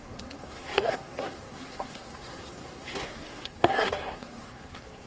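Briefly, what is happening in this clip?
Metal ladle scooping wet rice out of an aluminium basin of starchy water and tipping it into a perforated strainer, with water trickling and dripping.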